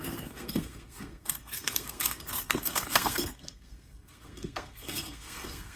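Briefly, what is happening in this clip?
Hands handling a polyester camera bag: irregular scratchy fabric rustling and scraping as its padded dividers are moved, with a few sharper knocks.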